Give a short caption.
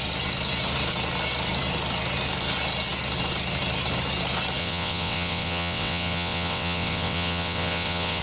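Truck-mounted borehole drilling rig air-drilling a well: steady, rapid percussive hammering with a hiss of compressed air blowing dust out of the borehole. The rig's engine runs underneath.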